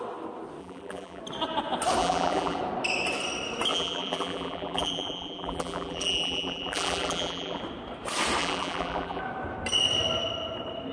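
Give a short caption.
Badminton doubles rally: rackets striking the shuttlecock in sharp hits, and sports shoes squeaking briefly and repeatedly on the wooden court floor, with voices in the background.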